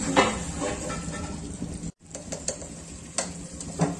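A plastic spatula stirring chicken in a thick cream sauce in a steel pot, over a low sizzle of the simmering cream, with a few sharp clicks of the spatula against the pot.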